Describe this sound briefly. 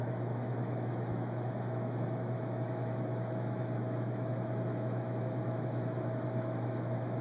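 Steady hum and airy hiss of a grocery store's ventilation and refrigeration machinery.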